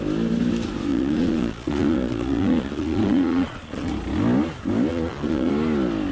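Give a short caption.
KTM enduro motorcycle engine riding off-road, the revs rising and falling with short bursts of throttle.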